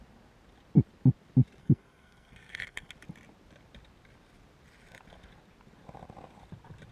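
Muffled underwater knocks: four heavy low thumps about a third of a second apart, then a cluster of sharp clicks, with a low steady hum starting near the end.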